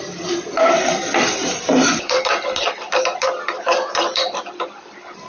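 Stainless-steel ladle stirring onions and green chillies in a nonstick pot: a sharp knock about half a second in, then a run of quick knocks and scrapes of the ladle against the pot, over a faint sizzle of frying.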